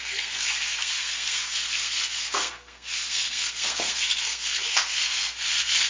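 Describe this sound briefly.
220-grit wet/dry sandpaper rubbed by hand over a wet concrete countertop, a gritty rasping with the rhythm of back-and-forth strokes: wet sanding the dried finish coat before the next coat.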